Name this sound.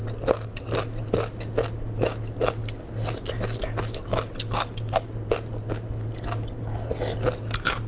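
chewing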